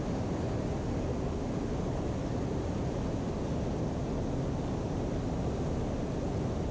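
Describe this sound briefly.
Steady low roar of rushing water from the river dam, even and unbroken throughout.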